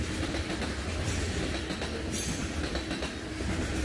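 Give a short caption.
Norfolk Southern freight train rolling past close by.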